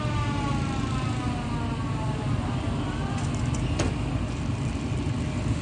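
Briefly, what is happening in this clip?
A siren winding down.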